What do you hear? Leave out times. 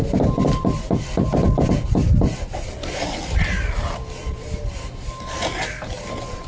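Steel bricklaying trowels working mortar on top of a block wall.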